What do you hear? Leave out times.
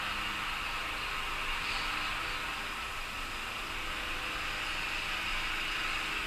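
Soft, scratchy rustling of a paintbrush dabbing acrylic paint onto paper, over a steady hiss.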